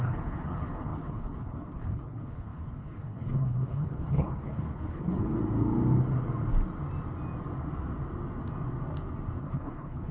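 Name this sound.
car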